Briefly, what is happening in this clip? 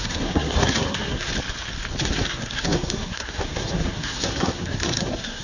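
Footsteps crunching on a gravel trail at a walking pace.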